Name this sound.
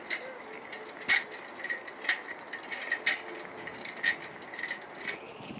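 tricycle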